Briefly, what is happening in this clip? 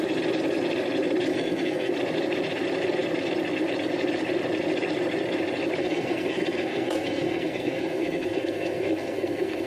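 Kettle full of water at a rolling boil: a steady bubbling rush that slowly fades.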